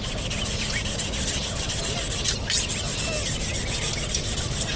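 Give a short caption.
Steady low hum of a farm irrigation pump's engine running.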